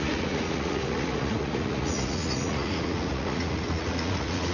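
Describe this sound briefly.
Freight train of boxcars and a tank car rolling past: a loud, steady rumble of steel wheels with clickety-clack over the rail joints. Brief high wheel squeals break through several times.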